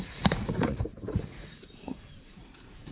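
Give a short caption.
Clattering knocks and rattles of a landed peacock bass being handled on a metal lip grip in a plastic kayak while the lure is worked loose with pliers.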